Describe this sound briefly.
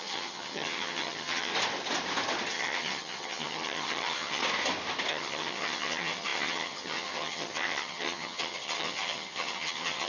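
Heavy hailstorm: hailstones and rain falling hard, a dense, steady clatter of stones hitting the concrete ground and nearby hard surfaces.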